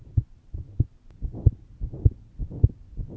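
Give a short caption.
A person's own heartbeat heard through a stethoscope with a lavalier microphone: fast and very irregular, the heart racing after a large dose of caffeine and a standing push-and-vacuum manoeuvre.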